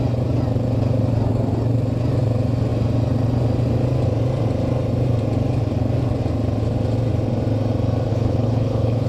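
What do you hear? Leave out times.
Honda Rancher 420 ATV's single-cylinder four-stroke engine running steadily while riding along a dirt trail, heard from on board.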